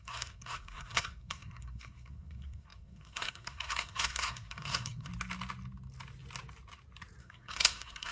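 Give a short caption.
Rubik's cube layers being turned by hand.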